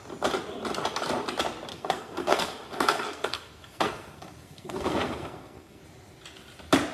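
Plastic toy cars and trucks clattering as they are handled and set down, a run of irregular clicks and knocks, busier in the first half. A single sharp knock about six and a half seconds in is the loudest.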